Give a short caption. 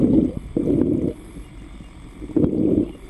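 Scuba regulator exhalation bubbles heard underwater.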